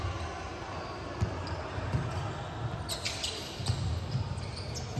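Basketball being dribbled on a wooden court in a large sports hall, a string of thumps at uneven intervals, with a few short sharp high sounds about three seconds in over a steady hall background.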